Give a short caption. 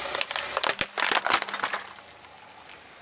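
Car engine idling while its tyre rolls over plastic toys, with several bursts of sharp cracking and snapping as they are crushed.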